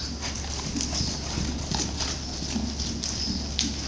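Hoofbeats of a KWPN (Dutch warmblood) gelding cantering on indoor-arena sand footing, an irregular run of strokes over a steady low hum.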